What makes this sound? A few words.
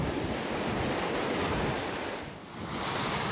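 ocean waves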